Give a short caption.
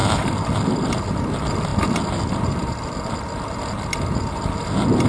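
Wind buffeting and road rumble on a handlebar-mounted GoPro Hero 2 in its housing on a moving bicycle, swelling and easing with speed, with a few sharp knocks.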